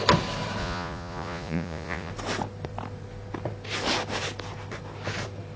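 A low steady hum, with faint rustles and scattered clicks of a handheld phone being moved.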